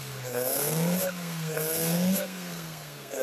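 A 1.6-litre Mazda Miata four-cylinder breathing through GSXR 750 individual throttle bodies with velocity stacks, revved in quick throttle blips. The pitch rises and falls back three times after a first blip that is just ending, with a loud intake sound.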